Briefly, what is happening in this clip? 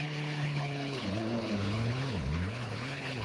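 Off-road trial buggy's engine under heavy load on a mud climb, held at steady high revs.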